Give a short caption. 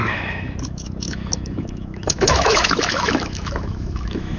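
Hooked catfish thrashing and splashing at the surface beside the kayak while held in a metal lip gripper.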